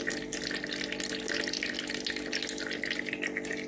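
Coconut milk trickling and dripping through a fine-mesh strainer and cloth into a bowl, faint scattered drips over a steady low hum, with a couple of louder clicks near the end.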